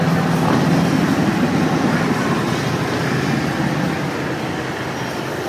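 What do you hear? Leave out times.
Touring motorcycles riding past one after another, their engines swelling and fading as each goes by, with a pickup truck passing among them.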